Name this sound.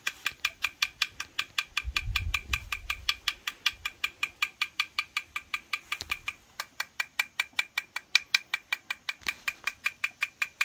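clicking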